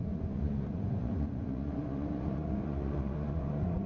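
Lamborghini engine heard from inside the cabin under hard acceleration: its pitch climbs for about three seconds, then drops at a gear change and carries on pulling.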